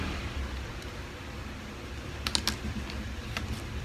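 Small plastic building bricks clicking and clattering as they are picked up and pressed together by hand, with a few sharp clicks in the second half, over a steady low background rumble.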